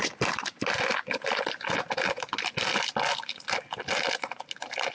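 Figurine packaging being opened and handled: cardboard box and plastic wrapping crinkling and rustling in quick, irregular bursts.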